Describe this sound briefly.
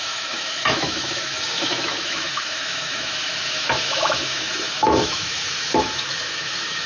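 Kitchen faucet running steadily into a stainless steel sink while a pot and dishes are washed.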